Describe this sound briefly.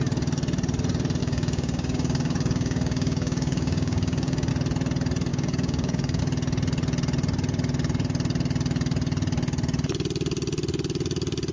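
An engine running steadily.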